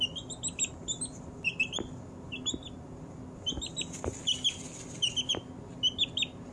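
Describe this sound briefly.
Four-week-old Blue Ameraucana chick making its soft, contented 'happy noises' as it settles to nap.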